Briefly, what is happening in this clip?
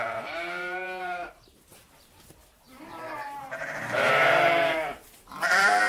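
Goat bleating: several long, wavering bleats in a row, with short pauses between them.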